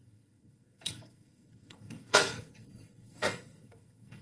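A few short, irregularly spaced clicks and knocks from a hand working inside a ceiling electrical box and its wires, the loudest about halfway through.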